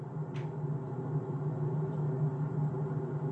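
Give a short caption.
Steady low rumble of a car driving at cruising speed, heard from inside the cabin.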